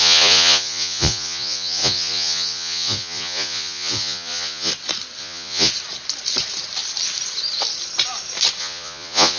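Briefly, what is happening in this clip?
Dry bamboo leaves and twigs rustling and crackling, with many irregular sharp snaps throughout.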